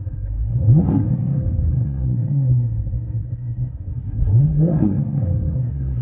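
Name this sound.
car engine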